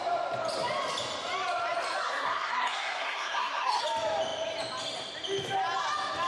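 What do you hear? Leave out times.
A basketball bouncing on a wooden court during live play, with players' sneakers and shouting voices echoing in a large gym.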